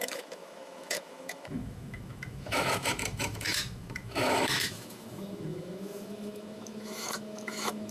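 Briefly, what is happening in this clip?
Marking knife scribing lines into a birch board along a steel square: a series of short, scratchy strokes. They come with sharp knocks as the square and knife are handled against the wood.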